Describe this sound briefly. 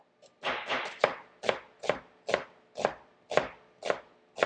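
Chef's knife chopping an onion on a plastic cutting board: a short run of quick strokes, a pause.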